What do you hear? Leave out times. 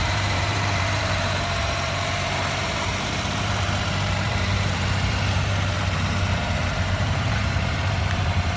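Suzuki Carry kei truck's small three-cylinder engine idling steadily.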